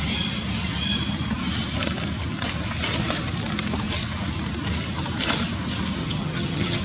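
Outdoor ambience: a steady low rumble with faint, scattered short clicks and rustles.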